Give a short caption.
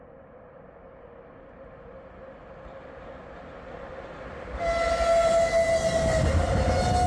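ChS7 electric locomotive and its passenger coaches passing at speed.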